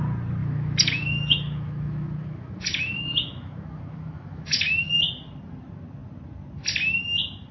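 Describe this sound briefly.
A tailorbird ('chim sâu đầu đỏ') calls repeatedly.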